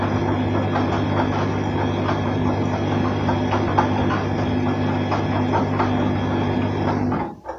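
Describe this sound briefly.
Arçelik front-loading washing machine running in its wash phase: a steady motor hum with small clicks and knocks from the tumbling drum.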